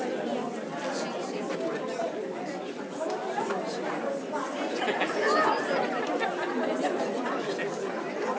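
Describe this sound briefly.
Indistinct chatter of many people talking at once in a large meeting hall, with no single voice standing out.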